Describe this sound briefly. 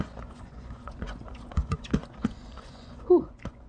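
Two people eating a rice and curry meal close to the microphone: chewing and mouth sounds with frequent small clicks of a spoon and fingers on plates, over a steady low hum.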